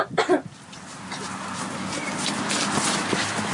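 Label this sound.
child's voice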